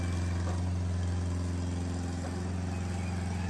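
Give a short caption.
Schwing SP305 trailer concrete pump running steadily under a hydraulic pressure test.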